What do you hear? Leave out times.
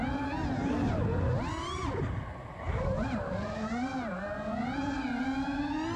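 Five-inch FPV freestyle quadcopter's brushless motors whining in flight, their pitch rising and falling steadily with the throttle.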